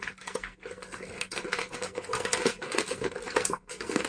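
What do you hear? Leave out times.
Crinkling and rustling of plastic-foil dog-treat pouches being torn open and handled, in bursts.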